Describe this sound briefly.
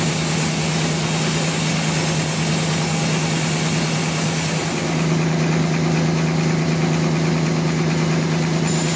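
Band sawmill running with a steady mechanical drone while sawing a large trembesi log.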